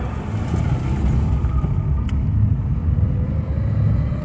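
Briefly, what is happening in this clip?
Car driving on a wet road, heard from inside the cabin: a steady low rumble of engine and tyres.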